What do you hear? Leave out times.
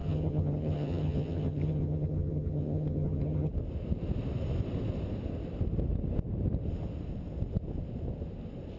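Wind from a paraglider's flight rushing over the camera microphone: a low buffeting rumble that swells and eases in waves.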